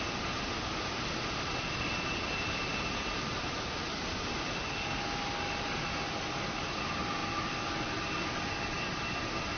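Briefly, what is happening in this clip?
Honeywell 131-9A auxiliary power unit, a small gas turbine, running earth-shatteringly loud in its test cell.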